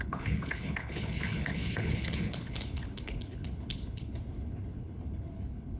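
Irregular sharp taps and clicks, about five a second, over a steady low hum. They fade out after about four and a half seconds, and the hum goes on alone.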